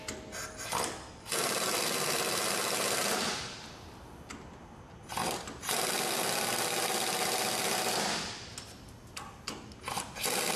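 Impact wrench hammering in three bursts of two to three seconds each, tightening the bolts that hold the blades of a hydraulic shear, with small knocks of the tool being moved between bursts.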